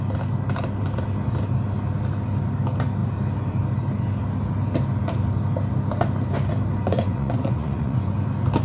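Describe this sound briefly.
A steady low machine hum, broken by small clicks and knocks of a metal spoon stirring in a ceramic bowl and a plastic margarine tub being handled.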